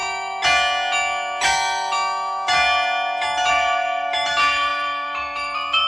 Pl. de la République, Bergues, France - Beffroi de Bergues
Beffroi de Bergues - Département du Nord
Maître carillonneur : Mr Jacques Martel